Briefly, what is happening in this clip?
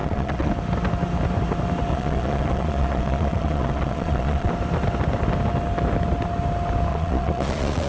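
1984 Wooldridge Classic jet boat running under way at speed: steady engine and jet-drive noise with rushing water and wind.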